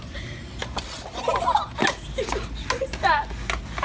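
Short bursts of girls' voices and laughter, with a sharp plastic clack about halfway through and a few lighter knocks as a plastic balance board tips and hits a hard floor.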